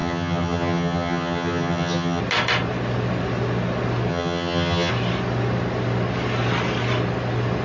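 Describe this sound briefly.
Steady low hum of a rolled-ice-cream cold-plate machine running, with scattered clicks and scrapes of steel spatulas on the chilled steel pan.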